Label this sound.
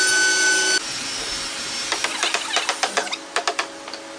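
power tool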